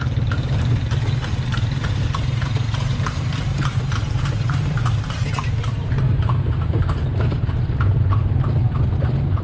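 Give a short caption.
Horse's hooves clip-clopping at an even pace on a cobblestone street as it pulls a horse-drawn cart, over a steady low rumble.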